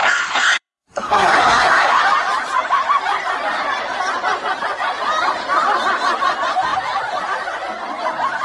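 Laughter from several voices, a dense, continuous giggling that begins after a brief dropout about half a second in.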